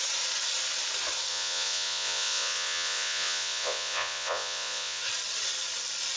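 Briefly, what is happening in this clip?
Sliced onions and roasted butternut squash sizzling steadily in a hot enamelled cast-iron pot as a spatula stirs them.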